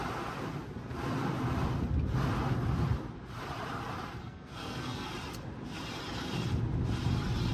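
Automatic drive-through car wash working over the car: a steady noisy rush over a deep rumble, swelling and easing every second or two.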